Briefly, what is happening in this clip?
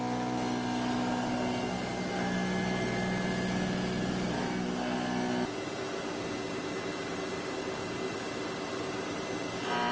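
A 33 mm milling cutter on a 460 mm-long tool, turning at 3000 rpm in a TCH-L13 EVO spindle head, cutting a metal block at 2500 mm/min. The cut gives a steady pitched hum with a higher ring over it, in three spells.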